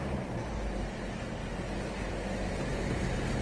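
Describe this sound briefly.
Street traffic noise with a motor vehicle's engine hum, growing louder as it passes close.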